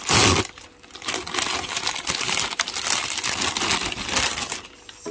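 Clear plastic packaging bag crinkling and rustling as hands pull it open and work a small plastic figurine out of it. Loudest at the start, with a short lull about a second in.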